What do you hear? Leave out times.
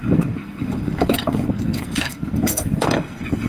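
Rusty iron bars clinking and clanking against one another as one bar is pulled from a pile of scrap and handled: irregular sharp metallic knocks, some ringing briefly, over a low rumble.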